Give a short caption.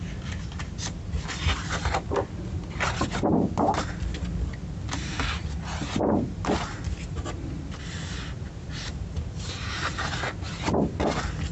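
Sheets of scrapbooking paper being handled and turned over in a paper pad: soft rustles, slides and taps of paper at irregular intervals.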